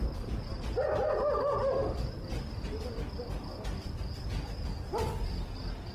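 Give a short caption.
Dogs barking in four short bouts.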